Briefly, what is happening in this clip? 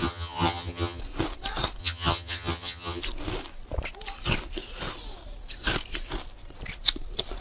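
Pink carbonated ice cubes being bitten and chewed: a rapid, continuous run of sharp crunches and cracks, with some louder bites among them.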